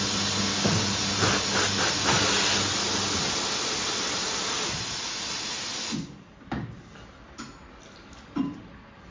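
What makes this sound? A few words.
steam wand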